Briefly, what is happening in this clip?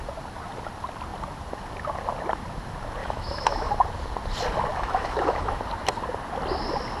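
Water sloshing, splashing and dripping around a small paddle craft as it moves slowly through shallow water, with many small irregular splashes.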